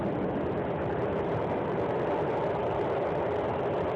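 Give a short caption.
Steady running noise inside the car of an Alstom Metropolis C751A metro train travelling through a tunnel, wheels on rail and the train's running gear as one even rumble and hiss.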